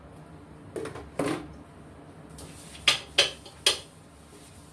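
Hard objects knocking against a ceramic bathroom sink and countertop during cleaning. There are two duller knocks about a second in, then three sharp clacks in quick succession between about three and four seconds.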